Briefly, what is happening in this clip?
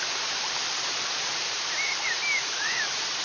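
Steady rush of a waterfall and cascading stream.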